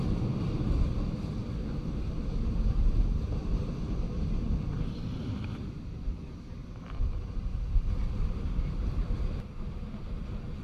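Passenger train running along the track, heard from an open carriage window: a steady low rumble of the coaches, with wind buffeting the microphone.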